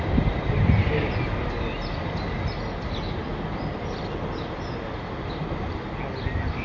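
Steady low rumble and hiss of outdoor noise, with a few short, high bird chirps over it.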